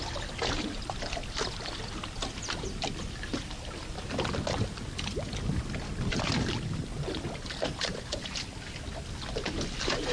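Steady wind and water noise on a small fishing boat, with irregular knocks and clicks scattered through it.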